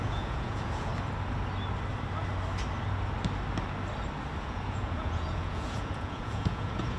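Steady low hum and open-air background, with a few faint sharp knocks of footballs being struck and caught during goalkeeper training.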